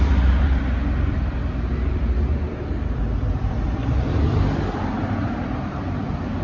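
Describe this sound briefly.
Sports car engine accelerating in city traffic.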